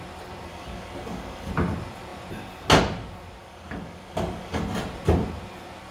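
A series of short metal clunks and knocks, about seven, the loudest a little over two and a half seconds in and two close together near the end, from hands-on work on a car's front suspension in the wheel well.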